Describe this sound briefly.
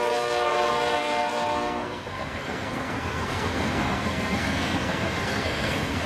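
Union Pacific freight locomotive horn sounding several long blasts, with two short breaks, as the train nears a grade crossing.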